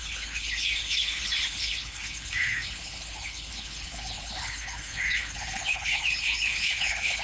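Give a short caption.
Several birds chirping and calling.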